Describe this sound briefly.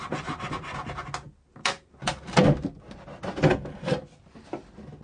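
A butter knife worked into the glued seam between a cello's back and ribs, prying the back off: irregular sharp cracks and clicks as the glue joint gives way, with stretches of the blade scraping along the seam.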